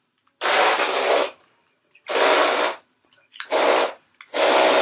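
Toy car's small electric motor and gears whirring in four short bursts of under a second to about a second each, stopping fully between them as the throttle is pressed and released.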